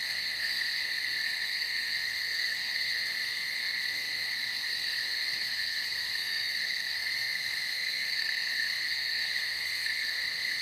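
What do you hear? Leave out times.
Steady night-time ambience of a frog and insect chorus: a continuous, even, high-pitched drone with no pauses.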